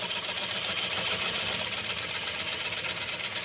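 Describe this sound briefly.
Bowl gouge cutting into a spinning wooden bowl blank on a wood lathe while roughing out the bowl.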